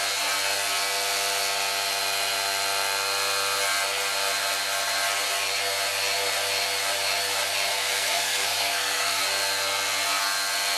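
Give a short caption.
Electric detail sander with a triangular pad running steadily, final-sanding dried Bondo body filler on a plastic motorcycle side cover: an even motor hum with the hiss of the abrasive over the filler.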